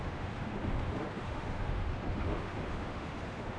Soundscapes > Nature
Ambient recording in a lake shore. Medium wind. Some seagulls and dogs might be heard.